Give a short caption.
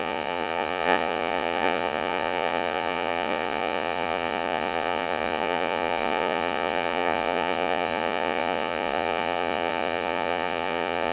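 Sony ICF-2010 shortwave receiver scanning across the AM shortwave bands, giving steady static hiss through its speaker with no station held.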